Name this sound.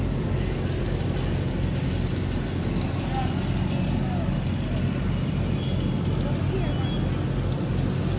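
fire engine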